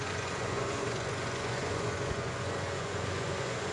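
Off-road buggy engine running steadily while driving along a dirt trail, heard from on board the buggy.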